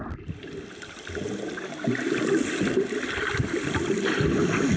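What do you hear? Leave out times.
Water heard through a camera held under water while snorkelling.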